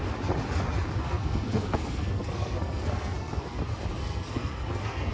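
Freight train on the tracks alongside, giving a steady low rumble, with a faint click about one and a half seconds in.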